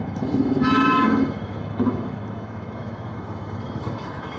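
Street traffic running steadily, with a vehicle horn honking once about a second in, for under a second.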